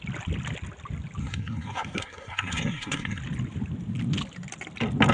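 Small outrigger canoe rocking on open water: wind buffets the microphone and water laps at the hull, with scattered small knocks. It grows louder about four and a half seconds in.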